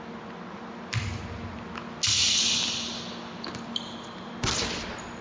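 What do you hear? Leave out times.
Basketball dribbled on a hardwood gym floor, its bounces echoing around the large hall.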